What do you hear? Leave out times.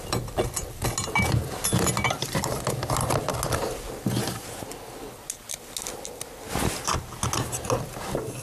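Scattered clicks, taps and rattles of small screws, a screwdriver and a metal pump bracket and plastic plate being handled and fitted together while a condensate pump is fastened to its bracket.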